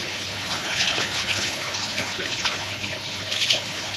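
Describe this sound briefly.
Water poured from a plastic bucket over a dog's head and back, splashing and dripping onto a tiled floor, with several louder gushes, over a steady low hum.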